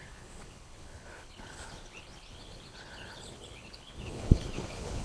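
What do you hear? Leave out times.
Songbirds singing faintly, many short chirps and trills overlapping throughout.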